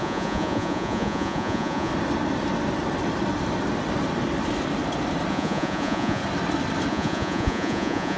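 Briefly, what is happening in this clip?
Snack pellet extrusion line machinery running with a steady, loud mechanical noise.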